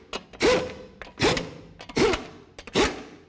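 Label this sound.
impact wrench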